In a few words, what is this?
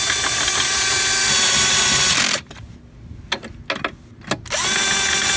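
cordless drill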